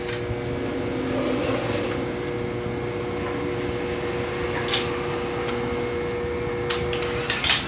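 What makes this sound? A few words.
potter's wheel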